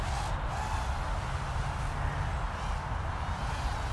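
Wind buffeting the microphone in an uneven low rumble, with the faint buzz of a small brushed-motor hexacopter flying some distance off.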